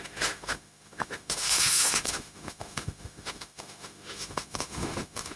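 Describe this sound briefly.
Footsteps through dry grass and fallen leaves: scattered soft crunches and rustles.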